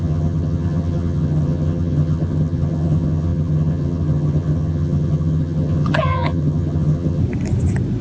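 A domestic cat making three short, downward-sliding mewing chirps, one about six seconds in and two close together near the end: the mumbling chatter of a cat watching birds. Under the calls runs a steady low rumble.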